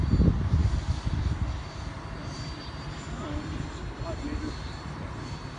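Electric ducted-fan RC jet flying at a distance: a faint, steady high whine over a low rumbling noise.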